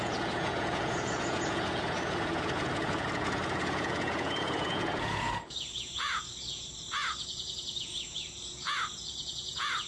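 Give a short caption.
An engine runs steadily and loudly.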